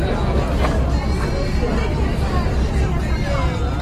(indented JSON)
{
  "title": "Castello, Venezia, Italie - Tourists in Venice",
  "date": "2015-10-22 15:38:00",
  "description": "From a terrace restaurant in Venice, Zoom H6",
  "latitude": "45.43",
  "longitude": "12.35",
  "altitude": "1",
  "timezone": "Europe/Rome"
}